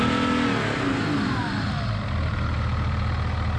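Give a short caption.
BMW M57 3.0-litre straight-six turbodiesel, swapped into a Nissan Patrol Y61, idling under the open bonnet.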